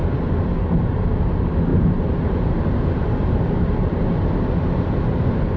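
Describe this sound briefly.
Steady low drone of tyre and engine noise inside a car's cabin while driving at highway speed.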